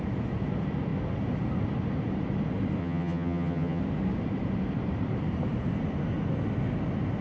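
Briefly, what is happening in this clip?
Airbus A319 cabin noise on the landing approach, heard from a window seat beside the engine: the steady drone of the jet engine and the airflow, with a constant low hum and a faint high whine above it.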